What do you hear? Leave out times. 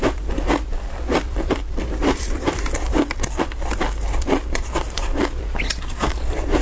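Close-miked biting and chewing of a frozen block of shaved ice coated in milk powder.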